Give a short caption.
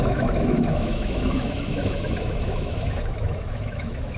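Open-circuit scuba divers' breathing heard underwater.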